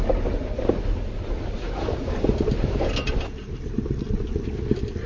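Wind buffeting the microphone over water rushing and splashing along the hull of a Hunter 22 sailboat under sail. About three and a half seconds in, the sound cuts abruptly to a duller low rumble.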